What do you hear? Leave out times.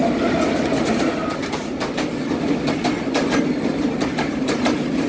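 A diesel-hauled passenger train passes close by over a steel girder bridge.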